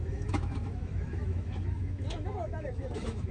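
Street ambience: a steady low rumble of road vehicles with faint voices speaking in the background.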